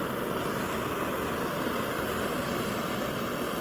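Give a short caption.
Kerosene pressure stove burner running.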